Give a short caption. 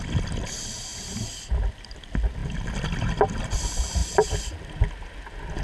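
Scuba diver breathing underwater through a regulator.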